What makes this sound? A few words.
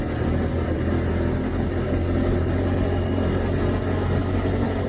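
ATV engine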